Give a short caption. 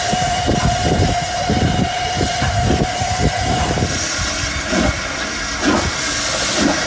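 Steam locomotives working slowly through a yard.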